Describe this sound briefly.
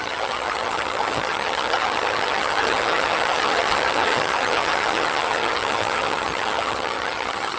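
Steady rush of running water, as from a pool's wall water feature spilling into the pool.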